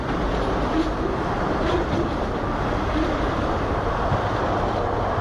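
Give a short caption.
A CN freight train led by a GE ET44AC diesel locomotive approaches and passes beneath at speed.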